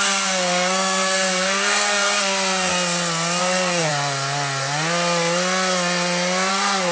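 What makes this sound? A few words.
chainsaw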